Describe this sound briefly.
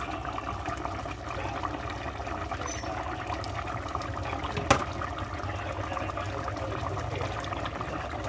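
Coconut-milk stew of papaya bubbling at a steady boil in a metal pot on a gas stove.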